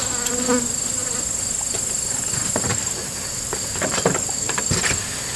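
Steady high-pitched insect chorus droning without a break, with a few faint knocks and clicks in the second half.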